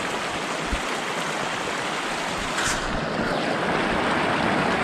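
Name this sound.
stream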